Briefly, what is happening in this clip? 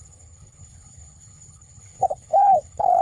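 Spotted dove (tekukur) cooing.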